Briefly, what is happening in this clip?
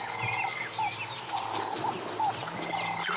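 Bush ambience: many small birds chirping over a steady, high-pitched insect trill.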